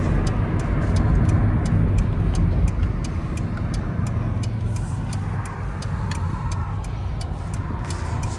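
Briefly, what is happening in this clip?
Car driving, heard from inside the cabin.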